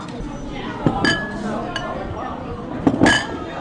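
Ceramic bowls and a spoon clinking as bowls are set out on a wooden counter: a sharp clink about a second in and a louder ringing clink near the end, over background voices.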